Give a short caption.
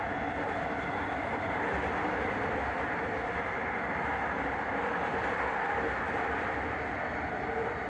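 Vancouver SkyTrain car running at speed on its elevated guideway, heard from inside the car: a steady rumble of wheels on rail with a steady hum from the linear induction motor drive.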